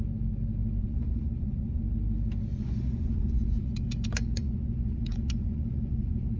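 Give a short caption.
An off-road four-by-four's engine and tyres on a gravel dirt road, heard from inside the cab.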